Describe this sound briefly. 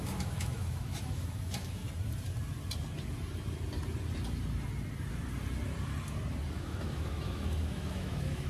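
Busy street ambience: a steady low traffic rumble, with scattered sharp clicks and knocks on top.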